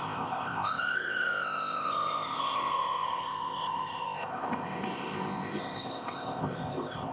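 A siren sounds in one long wail that slides slowly down in pitch for about three and a half seconds, with shorter wavering tones around it over a steady background din.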